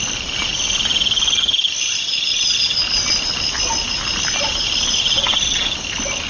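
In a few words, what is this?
insects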